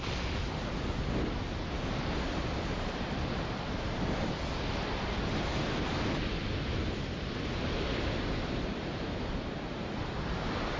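Breaking surf with strong wind buffeting the microphone: a steady low rumble under a hiss that swells as waves break, about seven and a half seconds in and again near the end.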